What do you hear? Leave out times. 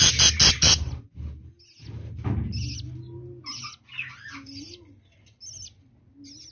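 Budgerigars chirping in a nest colony.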